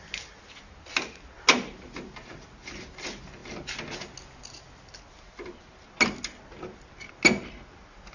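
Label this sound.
screwdriver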